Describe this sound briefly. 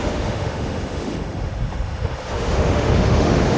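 Sea surf breaking and washing over a pebble beach, with wind buffeting the microphone.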